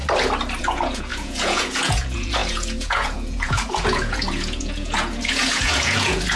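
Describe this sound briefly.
Water sloshing and splashing in a bathtub as a wet puppy is washed in it, the splashes coming unevenly one after another.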